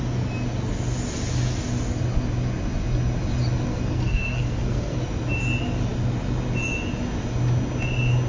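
Sydney Trains Waratah double-deck electric train at the platform, humming steadily. A short hiss of air comes about one and a half seconds in as it stops, then four short high beeps about a second and a quarter apart as its doors open.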